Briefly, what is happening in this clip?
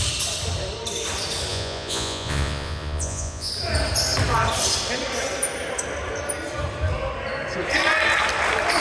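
Basketball bouncing on a hardwood gym floor in game play, with players' voices, echoing in a large hall.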